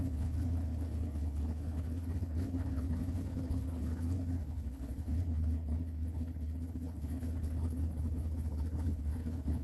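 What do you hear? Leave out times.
Dirt-track modified race car engine running at low speed as the car backs out and rolls slowly, a steady, loud, low-pitched engine sound.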